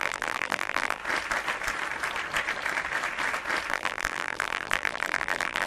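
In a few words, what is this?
applause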